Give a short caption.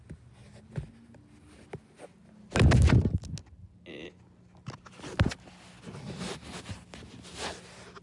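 Knocks and handling noise from a phone being moved about indoors.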